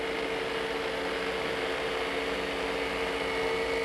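Electric fan running with its blades spinning: a steady hum with a faint high whine above it.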